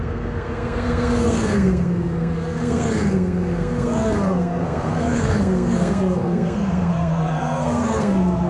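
Engines of single-seater racing cars heard from the trackside, several engine notes rising and falling in pitch as the cars approach, growing from about three and a half seconds in. Underneath runs a steady tone that steps down in pitch and repeats about every second and a half.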